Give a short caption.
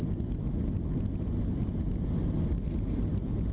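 Cabin noise of a Boeing 737-800 taxiing, its CFM56 engines running at low power: a steady low rumble.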